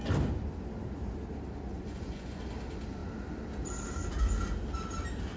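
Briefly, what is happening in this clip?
Inside a Musashino Line electric commuter train.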